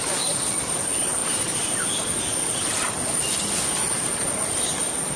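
Insects calling in the forest canopy: a steady, high-pitched, unbroken tone over a low hiss of background noise.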